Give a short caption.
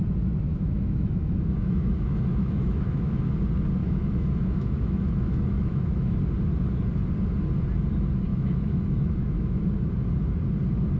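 Steady low rumble of a Boeing 747-400 airliner in flight, heard from inside the cabin.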